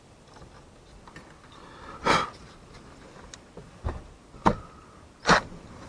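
Hitachi 18-volt cordless driver running in two short bursts, with a few sharp clicks between them, as a screw is taken out of the blower's metal mounting bracket.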